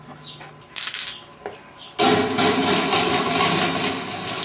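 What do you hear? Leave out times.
Marbles rolling and rattling along the stainless-steel wire tracks of a rolling ball sculpture, with many quick clicks as they strike the rails and each other.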